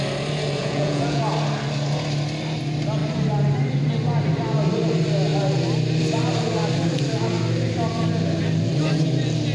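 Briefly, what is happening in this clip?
Several small hatchback autocross cars racing together on a dirt track, their engines overlapping, revving and falling as they accelerate and lift between corners.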